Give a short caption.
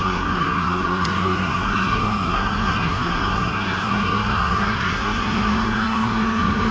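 Snowmobile engine running steadily under throttle while riding.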